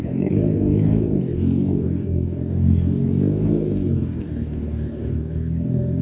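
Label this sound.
car exhaust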